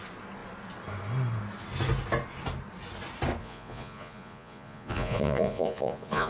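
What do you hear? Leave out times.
Carving knife sawing back and forth through a roast veal on a wooden cutting board, with a fork holding the meat.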